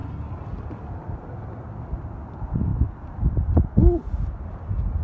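Low, steady rumble of a pickup truck driving, heard inside the cabin, with a few short louder knocks and a brief pitched sound a little before the end.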